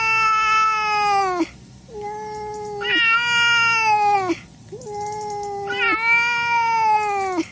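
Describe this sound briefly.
Domestic cat meowing insistently.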